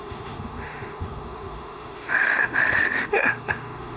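Steady chirring of insects, crickets by the sound, with a few short louder sounds about two to three and a half seconds in, the last one gliding down in pitch.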